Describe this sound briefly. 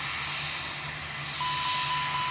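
Airbus A321-232's IAE V2500 turbofan engines running at taxi power as the jet backtracks along the runway: a steady whine over a rushing hum, growing louder as it draws nearer.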